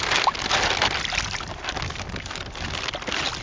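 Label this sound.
footsteps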